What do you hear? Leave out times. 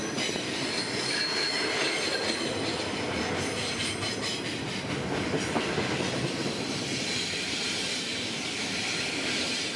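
Freight cars (double-stack container cars, tank cars and gondolas) rolling steadily past close by: steel wheels rumbling on the rail with clicks at the joints.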